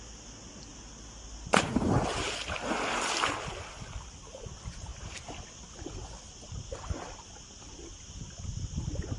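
A person jumping off a diving board into a swimming pool: a loud splash a little over a second in, followed by the smaller splashes and sloshing of swimming strokes.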